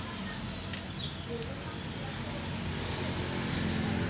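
Steady low hum of an engine running in the background.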